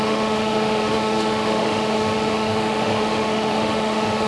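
Steady electrical hum made of several fixed tones, with a few faint light clicks from small parts of a motor circuit breaker being handled during reassembly.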